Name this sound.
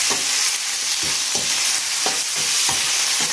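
frying pan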